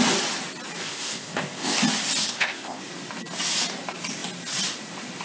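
Hand-held trigger spray bottle misting water onto potting soil: several short hissing sprays, one per squeeze of the trigger.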